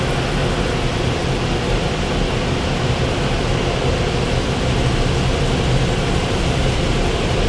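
Automatic car wash air dryers blowing at full force: a steady, loud rush of air heard from inside the car's cabin. They are blowing the rinse water off the car in the drying stage of the wash.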